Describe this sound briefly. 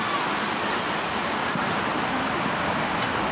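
Steady rushing background noise, slowly growing a little louder.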